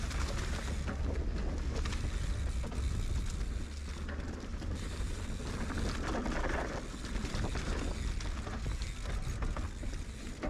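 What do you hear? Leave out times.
Wind buffeting an action camera's microphone on a mountain bike descending fast, mixed with tyre noise on the dirt trail and many short knocks and rattles from the bike over rough ground.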